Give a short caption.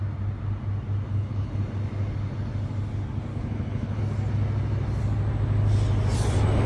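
High Speed Train measurement train with class 43 diesel power cars moving off past the platform.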